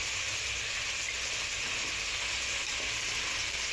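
Chopped mixed vegetables sizzling steadily as they sauté in an open aluminium pressure cooker, stirred with a steel spoon that clicks lightly against the pot once or twice near the end.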